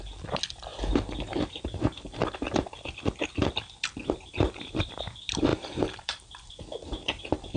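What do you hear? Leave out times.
Close-miked chewing of beef curry and rice eaten by hand: a steady run of short wet mouth clicks, smacks and crunchy bites.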